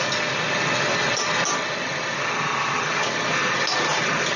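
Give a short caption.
Stick (arc) welding on a steel air-compressor tank: a steady hiss, slowly growing louder, with scattered sharp clicks and knocks.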